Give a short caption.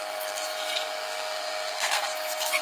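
Small metal and plastic printhead parts being handled and fitted by hand.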